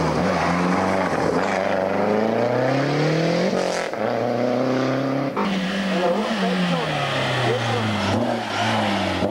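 Rally car engines at full throttle through a corner. The pitch climbs as a car accelerates hard, then falls as it lifts and brakes. The sound changes abruptly about five and a half seconds in, and a second car revs up and then down the same way.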